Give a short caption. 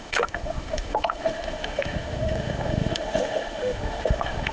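Water gurgling and sloshing over a steady hum.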